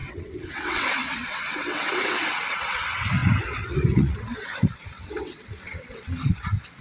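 Dried corn kernels pouring from a woven sack into a plastic tub of water: a steady rushing hiss for a few seconds, then lighter trickling. Low thumps from the sack being handled, and one sharp knock about four and a half seconds in.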